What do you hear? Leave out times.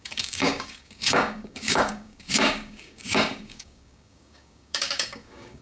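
Food-prep sounds on a wooden chopping board: scattered scrapes and knife strokes, including a run of about six quick chopping strokes, with a steel saucepan being handled.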